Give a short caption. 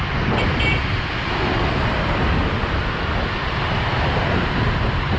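Motorbike traffic on a city street, heard from a scooter riding in it.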